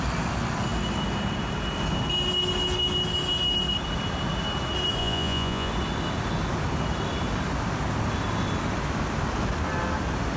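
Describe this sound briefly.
Road traffic on a flooded road: engines running and tyres churning through standing water. Vehicle horns honk.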